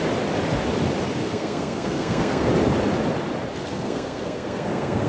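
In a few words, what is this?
wind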